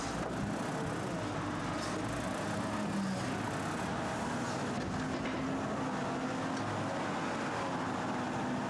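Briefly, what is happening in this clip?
Volvo L150H wheel loader's diesel engine running, its pitch drifting up and down as the machine drives and works.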